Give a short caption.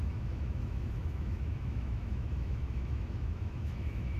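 Steady low rumble and running noise of a vehicle in motion, unbroken throughout, with a faint steady high tone above it.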